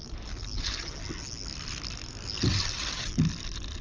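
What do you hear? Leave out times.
Spinning reel being cranked steadily, its roller bearings giving a loud, steady high whirring hiss.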